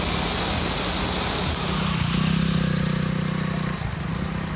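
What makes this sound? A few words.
vehicle engine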